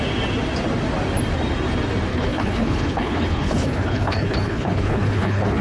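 Steady low rumble of road traffic, with scattered light clicks from a hand-cranked metal screw juicer being turned.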